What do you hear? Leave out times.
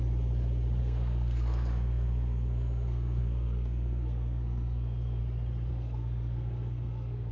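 A Detroit Diesel engine in a 1980 Silver Eagle bus idling steadily: a deep, even drone that slowly grows a little quieter.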